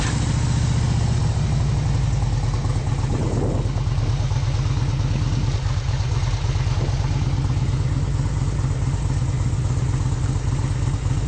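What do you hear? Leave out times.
A motor vehicle engine running steadily and loudly, with a deep, evenly pulsing hum. It starts abruptly and holds a constant level.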